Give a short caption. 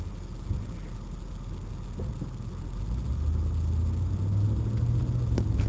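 A car's engine and road noise heard from inside the cabin while driving.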